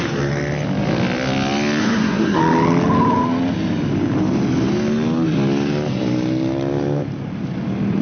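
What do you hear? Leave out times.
Supermoto racing motorcycle engines revving up through the gears and dropping in pitch as the riders shift and brake for corners. Several bikes pass one after another, sometimes overlapping.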